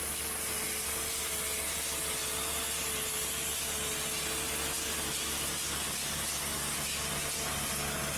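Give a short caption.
Road-marking truck at work laying a rib line: its engine hums steadily under a continuous hiss from the line-applicator equipment.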